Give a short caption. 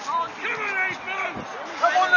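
Several voices calling and shouting across a rugby pitch, overlapping one another.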